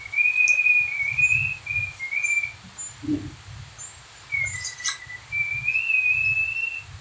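A high, wavering whistled tune in two long phrases. There is a short scrape of sandpaper on the plastered wall about four and a half seconds in.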